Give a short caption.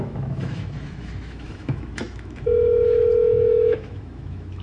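Ringback tone of an outgoing phone call, heard through a smartphone's speaker: two steady rings.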